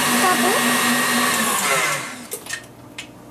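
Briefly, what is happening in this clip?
KitchenAid stand mixer running with its wire whisk, beating egg whites into meringue.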